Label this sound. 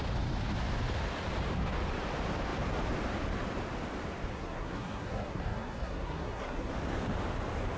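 surf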